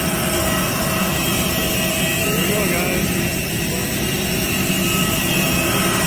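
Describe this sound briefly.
Loud, steady whine and roar of a parked jet airliner on the apron, unchanging throughout, with faint voices underneath.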